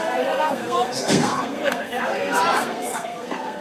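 Several voices talking over one another in a church hall, a mix of the preacher's voice and the congregation's.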